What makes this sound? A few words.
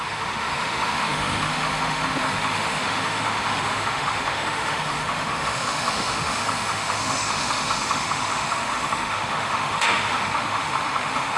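diesel engine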